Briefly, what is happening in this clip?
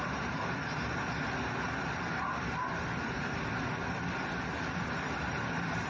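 Electric dog-grooming clippers running steadily with an even hum and hiss during a body shave-down.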